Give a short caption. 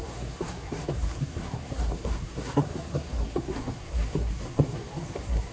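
Screwdriver turning the centre screw of a National top-loading washing machine's pulsator: irregular small scraping and clicking of the tip in the screw head and the screw in its plastic boss, with soft low knocks of handling.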